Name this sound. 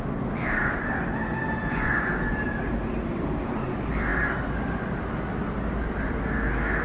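crow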